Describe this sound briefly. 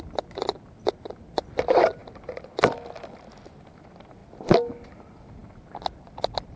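Mountain bike rattling down rough, leaf-covered singletrack: a steady run of irregular sharp clicks and knocks as the bike jolts over the bumps, with tyres crunching over dry leaves.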